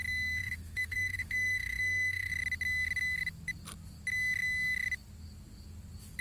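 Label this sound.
pinpointer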